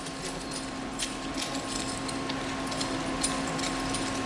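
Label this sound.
camera buttons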